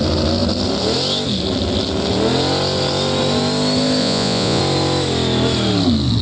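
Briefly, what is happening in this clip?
Fox-body Ford Mustang drag car's V8 revved up and held high through a burnout, rear tires spinning and smoking. A thin high whine rises and falls with the revs.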